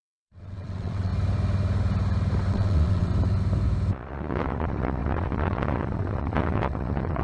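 Motorcycle engine running steadily at cruising speed, a low even drone, starting about half a second in. It cuts off abruptly a little past the middle into wind buffeting the microphone over engine and road noise.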